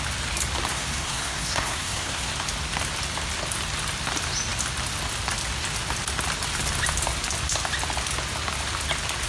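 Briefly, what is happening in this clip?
Steady rain falling on leaves, with individual drops ticking, a few louder than the rest.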